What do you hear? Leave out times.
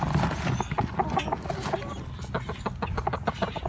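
Rooster clucking softly in a run of quick, short clucks.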